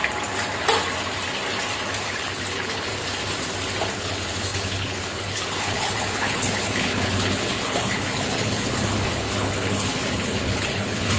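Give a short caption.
Sunflower oil sizzling steadily around dosa-batter fritters deep-frying in a cast-iron kadai.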